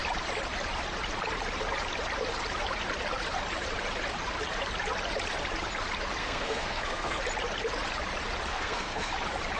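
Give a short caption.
Mountain stream flowing steadily, a continuous rush of water over rocks with small splashes and trickles all through.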